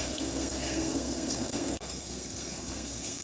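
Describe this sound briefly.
Skewered chicken tikka sizzling over a charcoal grill, a steady crackling hiss with occasional sharp clicks and light metallic taps.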